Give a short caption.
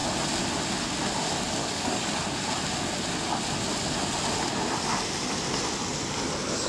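Steam venting from a volcanic geyser pit at Taal Volcano.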